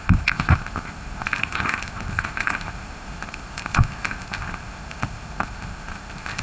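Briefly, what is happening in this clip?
Sea water lapping and splashing against a handheld GoPro held at the surface. It comes as an irregular run of small sloshes and knocks with low thumps.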